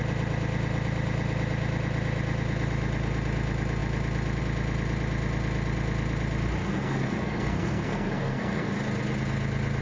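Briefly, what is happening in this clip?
Yanmar compact tractor's diesel engine idling.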